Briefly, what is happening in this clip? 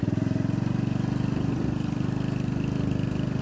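Motorcycle engine running steadily at low, even speed, heard from on board the bike.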